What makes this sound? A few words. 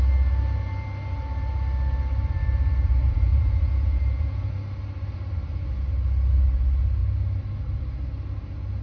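ambient drone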